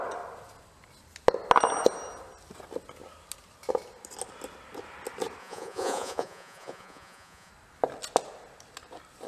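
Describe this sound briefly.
A hammer striking a steel punch set against a knife's pommel, with sharp metal knocks.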